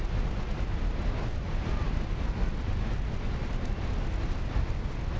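Steady, deep rush of Niagara Falls' falling water, an unbroken wall of noise with no separate events.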